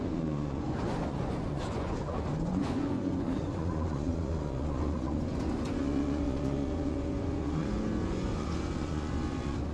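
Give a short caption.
Stadium Super Truck's V8 engine heard from inside the cabin at racing speed, revving up and falling back again and again through gear changes.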